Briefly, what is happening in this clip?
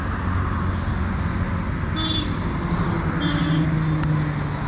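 Bajaj Pulsar 150's air-cooled single-cylinder engine running at idle.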